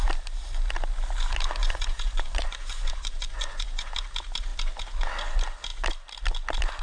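Irregular sharp pops of paintball markers firing, a few a second, with grass brushing and rustling against the camera.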